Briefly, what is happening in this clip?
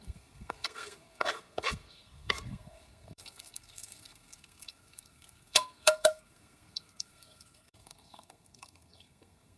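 Kitchen work sounds: a knife cutting and tapping on a wooden chopping board in irregular strokes.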